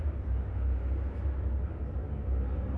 bob smith spring cup ... twins group A qualifying ... luhd pm-01 mics to zoom h5 ...